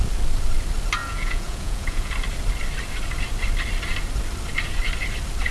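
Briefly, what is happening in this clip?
Metal spatula stirring blended chilli paste in a simmering metal wok over a steady low rumble.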